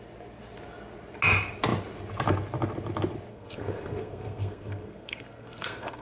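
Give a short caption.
Metal parts of a hand hamburger patty press clicking and clinking against each other as the ring and ridged lid are handled: a string of sharp, separate knocks.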